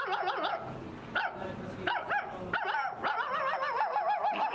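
Human voices imitating dogs: several runs of yelping, whining, wavering dog cries with short breaks between them.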